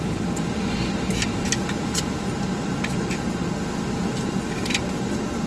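Steady low rumble of a car idling, heard from inside the cabin, with a few light plastic clicks and taps as a suction-cup dashboard phone mount and its lever are handled.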